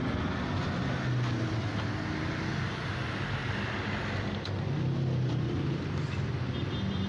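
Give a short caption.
Street traffic: vehicle engines running with a low hum.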